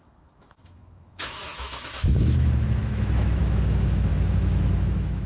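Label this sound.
truck engine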